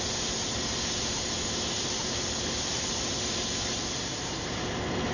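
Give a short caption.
Steady drone of running machinery in a ship's engine room.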